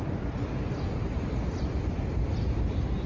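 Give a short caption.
Steady low rumble of ambient background noise.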